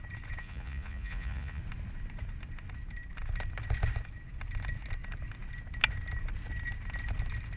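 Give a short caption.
Santa Cruz Tallboy LTC mountain bike descending a dirt singletrack at speed: heavy wind rumble on the GoPro's microphone, tyres on dirt and the bike rattling over bumps, with a few sharp knocks. A high, on-and-off buzz runs under it, the rear hub's freewheel as the bike coasts.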